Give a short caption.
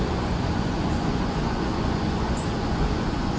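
Steady outdoor background noise, mostly a low rumble.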